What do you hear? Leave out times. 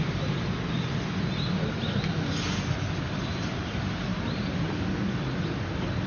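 Steady low background rumble.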